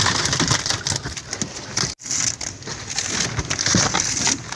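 Rustling and crackling from handling a nylon net bag full of fish, with scattered small clicks and two sharp knocks, about two and four seconds in.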